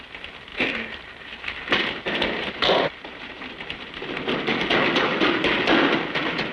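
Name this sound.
siren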